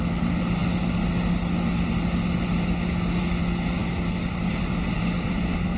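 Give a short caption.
Laverda M310 combine harvester running steadily while harvesting soybeans: a continuous drone from its engine and threshing machinery, with a steady hum.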